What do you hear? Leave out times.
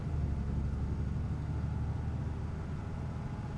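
Diesel engine of a 1993 MAN NL 202 city bus with a Renk automatic gearbox, running under way.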